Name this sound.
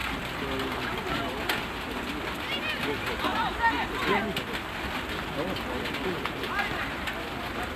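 shouting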